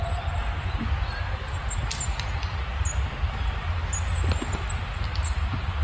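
Outdoor winter ambience: a steady low rumble with faint, very high, short chirps of small birds scattered through it, and a single sharp click about two seconds in.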